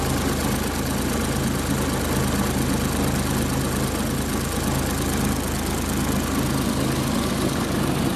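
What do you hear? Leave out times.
Deutz three-cylinder diesel engine of a Dimas FS6000D concrete saw running steadily at a constant speed.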